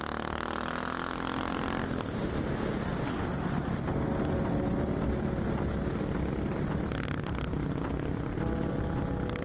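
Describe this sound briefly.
Motorcycle engines running on the move: the riding bike's engine under way with a steady rush of wind noise.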